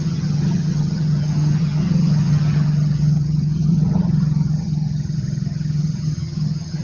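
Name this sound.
engine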